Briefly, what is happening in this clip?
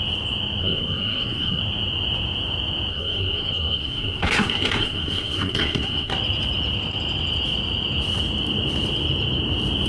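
Steady high-pitched insect trill.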